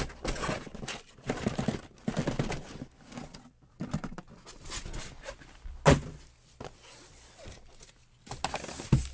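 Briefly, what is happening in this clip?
Cardboard shipping case being opened and unpacked by hand: packing tape tearing, cardboard scraping and rustling, and knocks and thuds as the inner cases and boxes are pulled out and set down.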